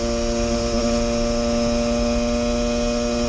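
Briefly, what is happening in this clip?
Husqvarna 144 SMR supermoto's engine running at a steady cruise, holding one constant note, with wind rush on the microphone.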